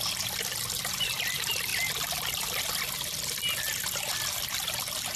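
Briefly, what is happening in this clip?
Shallow water in a drainage ditch trickling steadily over stones, fed by a small cascade spilling from an opening in the bank: a continuous babble full of fine splashes.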